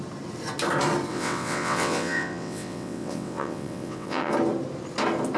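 Metal skid plate guarding a truck's fuel tank scraping and clanking as it comes down off a floor jack and tips onto the concrete floor. It comes in a few separate bursts, the loudest about four seconds in.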